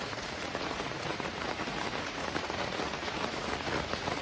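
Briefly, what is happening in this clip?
Steady rain falling on wet pavement.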